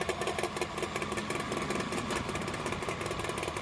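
A small boat's engine idling beside the dock, a steady, fast, even pulsing.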